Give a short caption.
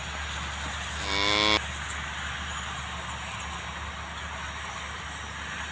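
Cattle mooing.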